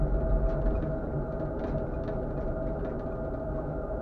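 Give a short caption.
Tatra KT4D tram running on its rails, heard from the driver's cab: a steady rumble under a constant hum, with scattered light clicks and knocks.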